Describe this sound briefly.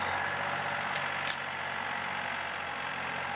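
Diesel engine of a TYM T413 sub-compact tractor running steadily as the tractor drives across the paddock, dragging its grapple tines through the grass.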